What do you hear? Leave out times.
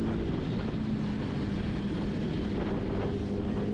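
Sport motorcycle engine running at a steady speed, an even drone that holds its pitch.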